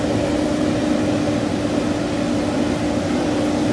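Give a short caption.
JCB backhoe loader's diesel engine running steadily under working load as the backhoe arm digs soil, a constant droning tone.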